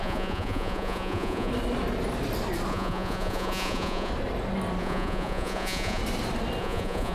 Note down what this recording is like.
inside the station hall at the ticket machines, international city scapes - social ambiences and topographic field recordings